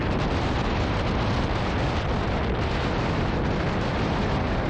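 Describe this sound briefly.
Storm-force wind buffeting the camera's microphone: a loud, steady, deep rush of wind noise that never lets up.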